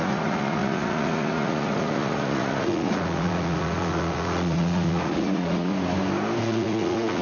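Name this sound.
car engine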